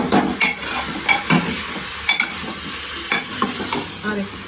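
Steel spoon stirring chicken curry in an open aluminium pressure cooker, clinking and scraping against the pot, over a steady sizzle of the frying masala. A quick run of strikes at the start gives way to a few single knocks.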